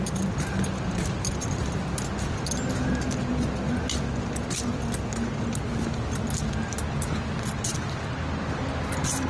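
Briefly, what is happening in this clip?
Light, irregular clicks and clinks, like jingling keys, carried by someone walking along a trail. They come in uneven clusters over a low steady rumble.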